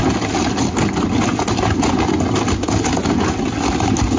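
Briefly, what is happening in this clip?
Top-loading AEG washing machine running mid-wash with its lid open: the motor turns the drum, and the wet laundry and water tumble inside with a steady churning noise and scattered small knocks.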